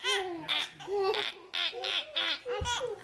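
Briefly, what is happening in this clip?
A toddler laughing in a string of short, high-pitched bursts.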